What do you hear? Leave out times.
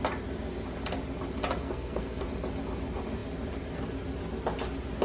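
A block of cheese grated by hand on a stainless-steel box grater: scattered scrapes and clicks over a steady low hum.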